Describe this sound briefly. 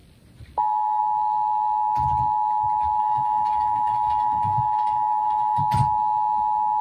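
Emergency Alert System monthly test heard through a RadioShack alert radio's speaker.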